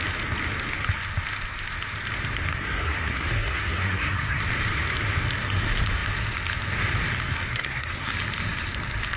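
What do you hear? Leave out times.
Skis running and scraping over groomed snow during a downhill run, mixed with wind rushing over the GoPro's microphone. It is a steady hiss with a low rumble and scattered small clicks and ticks.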